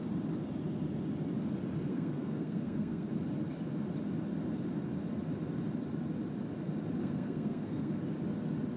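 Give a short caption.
Jet airliner cabin noise on final approach with the flaps extended: a steady low rumble of engines and airflow, with a faint steady hum above it.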